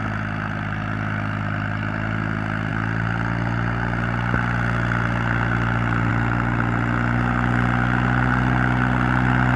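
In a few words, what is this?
tractor engine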